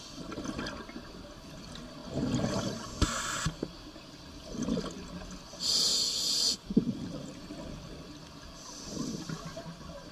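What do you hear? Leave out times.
A scuba diver breathing through a regulator underwater.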